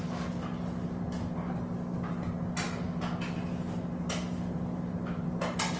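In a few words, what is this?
household knocks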